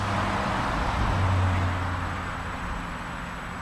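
Steady low rumble and hiss of outdoor background noise, a little louder between one and two seconds in.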